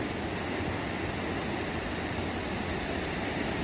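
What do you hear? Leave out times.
Steady rumble of surf breaking on the beach mixed with wind buffeting the microphone, continuous and unchanging throughout.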